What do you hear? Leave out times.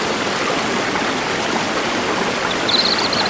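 Small stream cascading steadily over rocks, with four short bouts of high chirping calls.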